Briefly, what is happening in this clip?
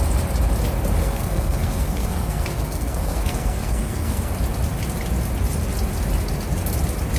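A thin trickle of water falling from a drainage pipe onto a rock and splashing into a shallow pool: a steady patter with many small drip-like splashes. A low rumble runs underneath.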